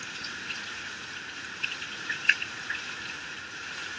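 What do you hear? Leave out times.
Heavy rain falling: a steady hiss with frequent sharp splats of drops hitting.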